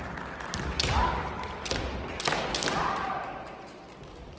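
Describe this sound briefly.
Kendo exchange.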